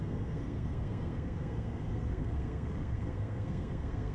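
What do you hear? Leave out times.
Steady roar of an industrial gas-fired furnace running at high fire: North American Tempest burners and their combustion-air supply, an even low-heavy rush with a faint steady high whine on top.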